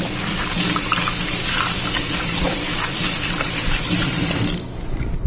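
Kitchen sink tap running as a hand is rinsed under it. The water is shut off abruptly near the end.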